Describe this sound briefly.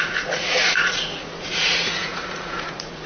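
A toddler laughing and huffing breathily in short bursts.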